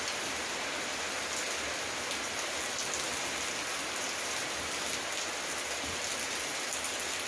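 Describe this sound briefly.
Steady rain: an even hiss with the patter of individual drops.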